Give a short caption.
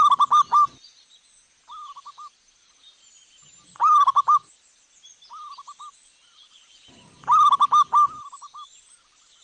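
Zebra dove (perkutut) singing.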